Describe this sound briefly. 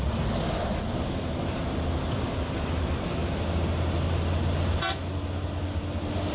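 Road vehicle driving: steady low engine and road rumble.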